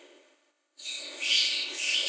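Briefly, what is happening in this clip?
Javan myna calling in harsh, hissing chatter.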